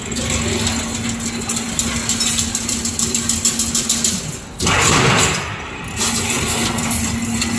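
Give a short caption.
Automatic double-wire chain link fence weaving machine running.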